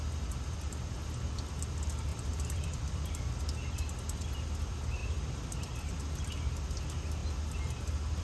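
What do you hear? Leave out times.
Steady garden ambience: a low rumble under an even hiss of a water fountain, with faint scattered chirps of insects and birds.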